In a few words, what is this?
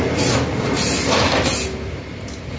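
spray can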